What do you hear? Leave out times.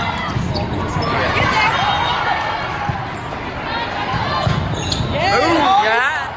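Indoor volleyball play in a large, echoing hall: repeated sharp thuds of hands striking the ball and the ball hitting the floor. Players call and shout over a steady bed of chatter from the surrounding courts.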